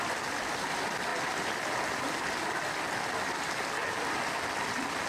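Steady rushing and sloshing of shallow floodwater filling a lane, stirred by people wading through it.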